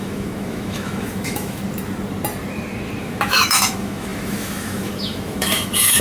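Stainless-steel tableware clinking: a steel bowl is set down onto another steel bowl with a few sharp clinks just before three and a half seconds in, then a spoon clatters and scrapes in a steel bowl of rice from about five and a half seconds in, over a steady low hum.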